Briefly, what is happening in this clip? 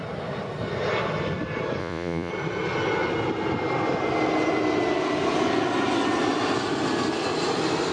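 Engine drone of an airplane passing overhead.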